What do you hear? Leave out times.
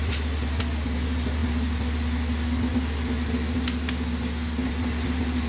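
A steady low machine hum, with a few light clicks and taps now and then.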